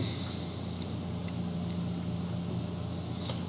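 Room tone: a steady low electrical or fan hum, with a brief faint sound just after the start.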